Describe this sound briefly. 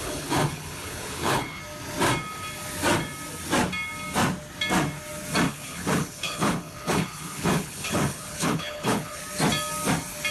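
Tweetsie Railroad's No. 190, a narrow-gauge Baldwin 4-6-0 steam locomotive, pulling away from a standstill.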